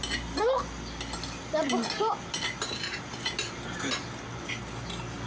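Spoons and forks clinking and scraping against ceramic plates and bowls during a meal, a scattering of sharp clicks. A short voice sound about half a second in, and another about one and a half seconds in, stand out above the cutlery.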